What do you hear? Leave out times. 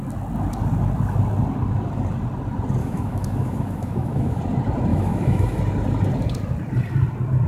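Car driving along a road, heard from inside the cabin: a steady low engine and tyre rumble.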